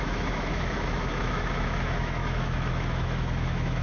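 Diesel engine of a semi-truck rig idling, a steady low hum.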